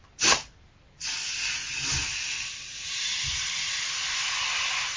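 Aerosol can of spray starch spraying a small cloth sail: a short squirt about half a second in, then a steady spray hiss for about four seconds that cuts off just before the end.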